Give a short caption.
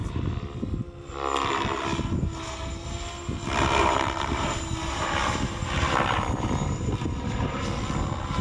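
Goblin Kraken 580 electric RC helicopter flying aerobatics: its rotor blades buzz and its Xnova motor whines, and the pitch of the buzz swings up and down with each manoeuvre.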